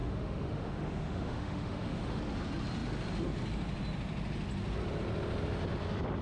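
Yamaha scooter running at low speed in street traffic, heard from the rider's seat as a steady engine and road noise.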